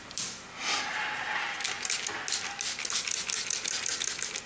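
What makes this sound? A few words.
spray bottle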